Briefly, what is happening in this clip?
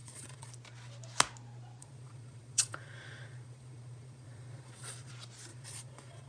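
Tarot cards being flipped and laid one by one onto a pile.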